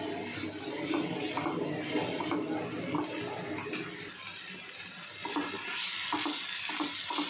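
Shredded vegetables sizzling in a frying pan while a spatula stirs and scrapes through them, with a run of short scrapes in the second half.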